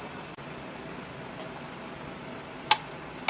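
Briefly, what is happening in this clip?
Steady background hum.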